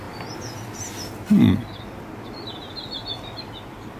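Small birds chirping in the background, with a single short, low vocal sound of falling pitch, like a grunt, about one and a half seconds in.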